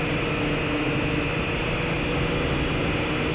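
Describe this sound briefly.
SYMA X5HC-1 quadcopter's small electric motors and propellers buzzing in flight, heard close up through the drone's own camera microphone: a steady whine over a dense hiss, its pitch wavering slightly up and down as the motors change speed.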